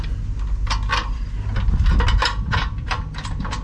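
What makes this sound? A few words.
wrench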